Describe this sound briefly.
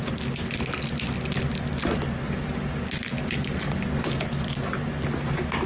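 Cooked crab legs being broken open by hand.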